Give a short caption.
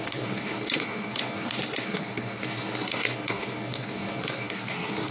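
Sleet or rain drops ticking on the outdoor camera's housing.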